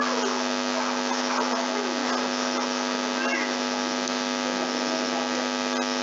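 Steady electrical mains hum in the recording: a constant buzz with many evenly spaced overtones. Faint wavering sounds sit underneath it.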